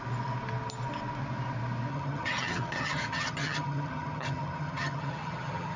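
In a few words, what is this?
spoon stirring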